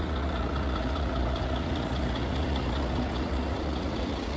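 Intercity coach's diesel engine idling steadily at the platform, a low even hum.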